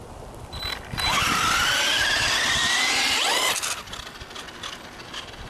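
Electric RC truck with a 3000kv brushless motor running under throttle: a high motor and gear whine that rises in pitch for about three seconds, climbs sharply at the end and then cuts off.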